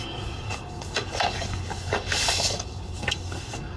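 A paper mailer envelope being opened and a clear plastic sleeve of stickers pulled out: soft paper rustling with a few sharp crinkles of plastic, the loudest about one and a half seconds in.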